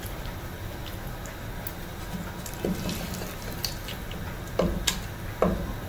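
Potato and cauliflower curry being spooned out of a cooking pot onto a glass plate: faint wet plops and a few soft knocks, most of them in the second half.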